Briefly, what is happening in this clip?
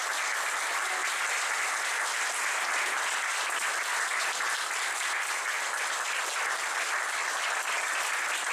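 Audience applauding.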